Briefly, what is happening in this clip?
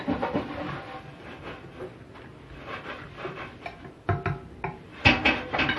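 Metal spoon stirring and scraping candied fruit in a stainless-steel saucepan: irregular clinks and scrapes against the pan, some with a short metallic ring.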